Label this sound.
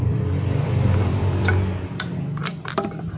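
hand tools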